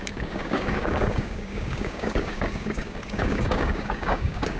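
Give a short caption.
Mountain bike riding down a dirt trail: tyres rolling and crunching over the ground, with frequent rattles and knocks from the bike, under an uneven rumble of wind on the microphone.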